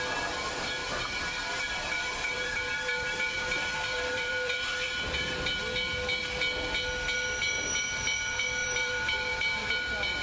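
Canadian National 3254, a 2-8-2 steam locomotive, giving off a steady hiss of steam while it turns on a turntable, with several steady tones running through the hiss.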